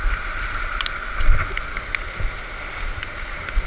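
Wind buffeting a body-worn action camera's microphone in uneven low gusts over a steady hiss, with a few light clicks.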